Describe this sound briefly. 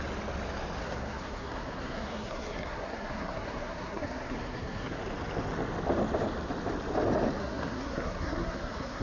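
Creek water rushing steadily where it pours over a low concrete spillway into the pool.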